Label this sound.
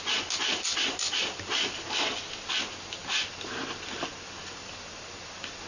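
cat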